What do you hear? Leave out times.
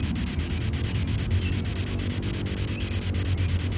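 Ghost-hunting spirit-box app playing static: a steady white-noise hiss chopped into rapid, evenly spaced flutters, with a low rumble underneath.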